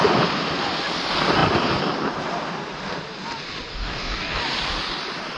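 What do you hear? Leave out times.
Skis sliding and scraping over packed snow, mixed with wind rushing over the microphone, swelling and fading as the skier moves down the slope.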